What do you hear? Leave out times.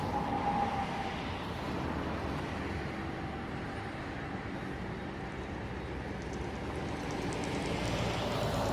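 Steady road traffic with engines humming, swelling now and then as vehicles pass. Under it runs a whine that slowly falls in pitch, from the CFM56 jet engines of a Boeing 737-800 flying over on its approach.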